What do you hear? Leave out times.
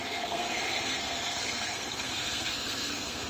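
Homemade engine-driven circular saw running and ripping dry acacia wood.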